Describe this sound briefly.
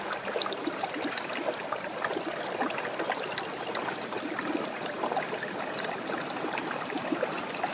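Shallow water trickling steadily through a flooded rice paddy, an even rushing hiss dotted with small ticks and drips.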